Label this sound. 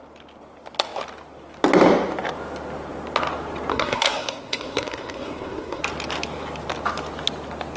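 airsoft gun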